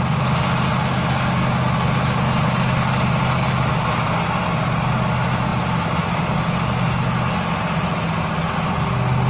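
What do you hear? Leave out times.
Krone Big X 770 self-propelled forage harvester running under load while chopping standing maize.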